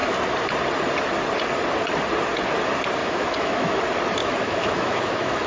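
Steady rush of a shallow stream running over stones, with scattered light clicks as grilled rat meat is picked off a bamboo tube and eaten.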